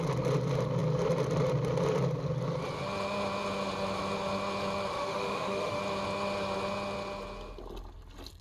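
Electric countertop blender's motor running steadily as it blends watermelon rind chunks with water into a smooth liquid; its tone shifts about two and a half seconds in, and the motor stops near the end.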